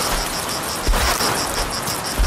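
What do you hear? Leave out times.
Insects chirping in an even, repeating high pulse over quiet ambience, with a few soft low thumps and rustles at irregular intervals.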